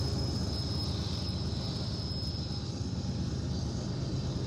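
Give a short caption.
BNSF diesel locomotives passing close by: a loud, steady engine drone over the rumble and clatter of wheels on the rails.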